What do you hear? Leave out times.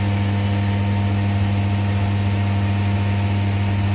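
Steady electrical hum with a fan-like hiss inside a closed Ferris wheel cabin, from the cabin's heating and ventilation unit.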